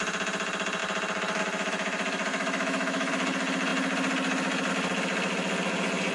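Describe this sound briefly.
Motor-driven milling spindle with a gear cutter running at 900 RPM, cutting teeth in a 7075 aluminium gear blank.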